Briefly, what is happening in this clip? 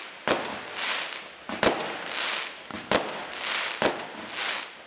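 Black Cat Ascension compound firework cake firing.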